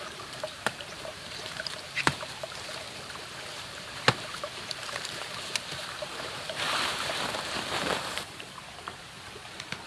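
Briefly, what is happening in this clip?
Leaf stalks snapping one at a time and weeds rustling as wild daun bolang leaves are picked by hand in tall grass.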